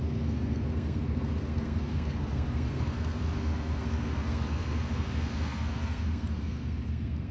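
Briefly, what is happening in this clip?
Low droning film score.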